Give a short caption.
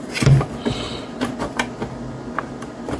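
The hood of a Kantronics KPC-3 Plus packet modem being slid onto its case and handled.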